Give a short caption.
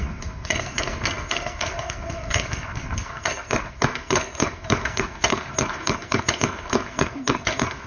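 Paintball markers firing.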